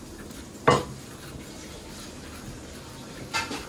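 A few light clattering knocks of small hard objects being handled, like toy dishes or utensils. The loudest comes about a second in, and a short cluster follows near the end.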